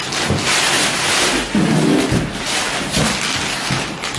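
Rustling and scraping of the TV's foam wrap and cardboard box as a large flat-screen TV is lifted out, with small knocks. A short, loud, low voice sound comes about two seconds in.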